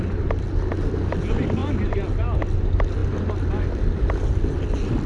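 Wind buffeting the microphone over waves washing against jetty rocks, with a light ticking about two to three times a second from a spinning reel as a hooked fish is reeled in.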